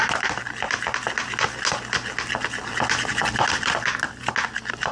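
Plastic spoon stirring a runny glue and shaving-cream slime mixture in a small plastic tub: a fast, irregular run of scraping clicks against the tub.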